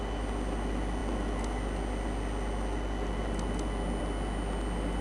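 Steady background hiss with a low electrical hum and several faint, steady high-pitched whines. A few faint clicks come about one and a half seconds in and twice near three and a half seconds in.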